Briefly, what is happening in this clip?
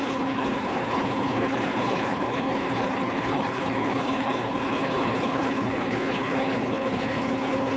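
FEMCO BMC 110R2 CNC horizontal boring mill running under power: a steady, loud mechanical hum with several held tones.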